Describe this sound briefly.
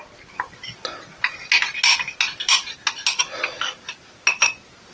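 A metal spoon scraping and clinking against the inside of a metal cup as thick PVA glue is scraped out into a bowl.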